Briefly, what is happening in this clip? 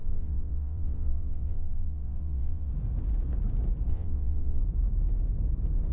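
Steady road and engine rumble inside a moving car.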